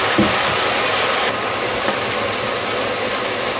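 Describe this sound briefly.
Onion and capsicum frying in sauce in an aluminium kadai over a high gas flame: a steady sizzle.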